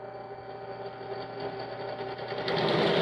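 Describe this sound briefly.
Drill press running, its twist bit cutting into a small metal part held with pliers.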